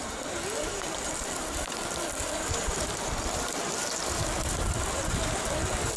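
Scale RC crawlers' electric motors and geared drivetrains whining faintly at low crawling speed, wavering in pitch with the throttle, with a few light clicks of tires or parts on rock. Wind rumbles on the microphone from about two-thirds of the way in.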